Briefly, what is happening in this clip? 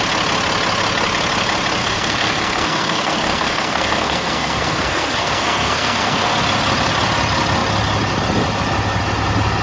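Caterpillar diesel engine of a Peterbilt 385 truck idling steadily.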